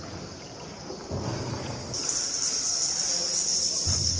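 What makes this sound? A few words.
insect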